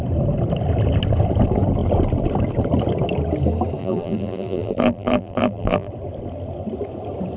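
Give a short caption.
Underwater sound of a scuba diver's regulator: exhaled bubbles making a low rumbling gurgle that swells and eases with the breathing, with a few short bursts of rapid clicks.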